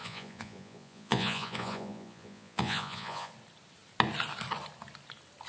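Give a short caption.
Steel spoon stirring and scraping in a steel bowl, mixing milk powder into warm sugar water.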